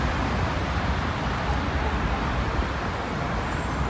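Steady traffic noise from cars on a multi-lane highway, a continuous rush of tyres and engines with no single vehicle standing out.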